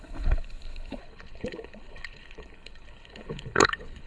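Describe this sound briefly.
Water sloshing and gurgling around an underwater camera, muffled and uneven, with irregular thumps and swirls.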